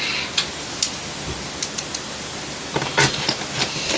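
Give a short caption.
Small Phillips screwdriver driving screws into a laptop's base panel: bursts of quick light clicks and ticks as each screw is turned and seated, with short pauses between.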